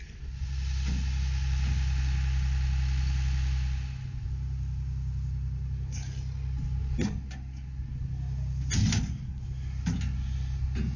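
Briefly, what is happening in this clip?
Case IH combine's diesel engine idling steadily.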